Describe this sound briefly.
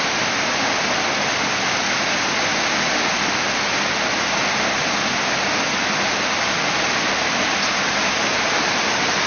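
Steady, even hiss of background noise, with no other sound.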